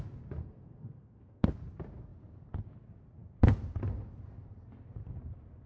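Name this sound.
fireworks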